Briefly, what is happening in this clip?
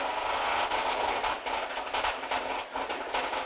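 Mitsubishi Lancer Evolution IX rally car's turbocharged four-cylinder engine idling at a standstill, heard inside the stripped cabin, with many irregular sharp clicks and rattles over a steady running sound.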